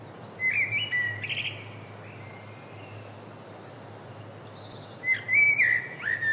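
A bird singing: a short burst of sharp chirping whistle notes about a second in, then a longer run of them from about five seconds on, over a steady low hum.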